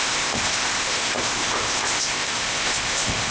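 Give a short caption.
Steady rain falling on wet stone paving and into a steel bowl of water: a constant hiss with frequent sharp drop hits.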